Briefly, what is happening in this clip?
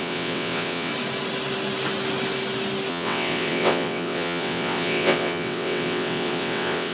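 Henry canister vacuum cleaner running steadily on its high setting, a constant rushing hum with a steady whine. There are a few brief knocks.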